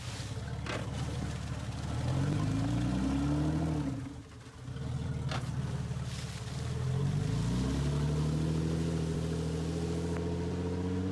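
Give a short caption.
Outboard motor running in a water test tank with its propeller churning the water, revved up and down several times.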